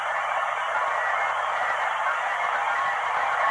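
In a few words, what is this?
noise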